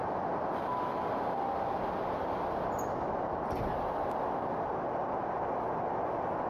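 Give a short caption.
Steady running noise inside a Tokyu 5050-series commuter train car at a station stop.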